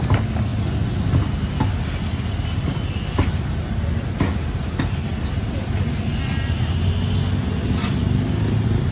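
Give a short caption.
Steady low rumble of road traffic passing on the street, with a few sharp clicks and taps from handling at a street food stall.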